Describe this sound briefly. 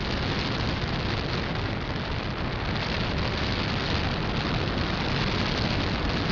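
Steady, loud rush of airflow buffeting a small camera's microphone mounted under the wing of a Cessna Corvalis in flight, a dense noise with no clear engine note.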